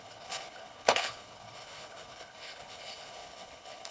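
A single sharp clack about a second in, as a bamboo knitting needle is laid down on a tabletop, followed by faint soft rustles of wool yarn being handled.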